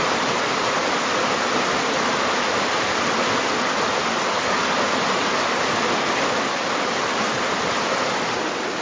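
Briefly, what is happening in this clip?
Forest river running steadily, an even rushing hiss of flowing water.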